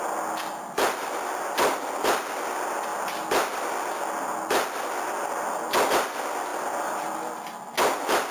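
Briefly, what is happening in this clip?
Glock 23 pistol fired over and over at an indoor range: about forty sharp shots at an uneven pace, some in quick pairs, with a steady background noise between them.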